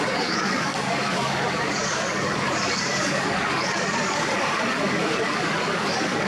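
Birds chirping: short, high, upward-sweeping chirps about once a second, a few held a little longer, over a steady outdoor hiss.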